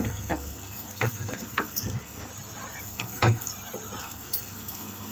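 Spinach pakoras deep-frying in hot oil: a faint sizzle with scattered small pops and crackles, one louder pop about three and a half seconds in.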